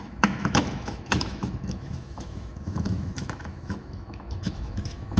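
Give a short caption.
Hard plastic parts of a BMW i3 charging-socket and lid frame assembly being handled and pushed into place. They make scattered clicks and knocks.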